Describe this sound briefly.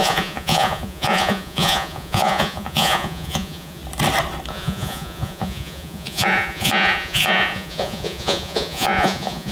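Chef's knife slicing a bell pepper into strips on a wooden cutting board.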